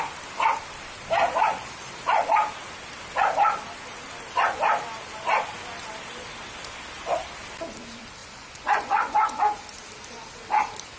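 Heavy rain pouring steadily. A dog barks over it again and again in short runs of two to four barks; the barks are the loudest sounds.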